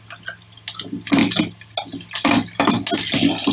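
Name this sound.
kitchen utensils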